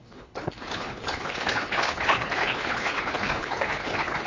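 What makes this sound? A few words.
applause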